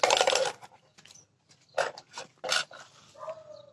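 A dog barking loudly a few times, with a drawn-out whine near the end.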